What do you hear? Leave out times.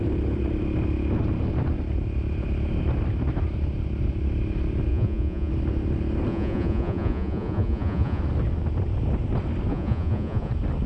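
Motorcycle riding at road speed, its engine running steadily, heavily buffeted by wind noise on the microphone.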